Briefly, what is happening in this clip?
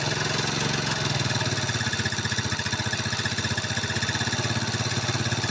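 Yamaha Mio Soul's air-cooled single-cylinder four-stroke scooter engine idling steadily with a very rough mechanical clatter from the cylinder head and block. On teardown the cause proves to be a seized oil pump that left the head running dry.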